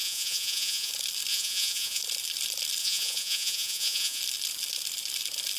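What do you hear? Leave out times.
Steady underwater crackling hiss picked up by a camera sitting submerged in the surf, dense fine crackle in the upper range with little low sound.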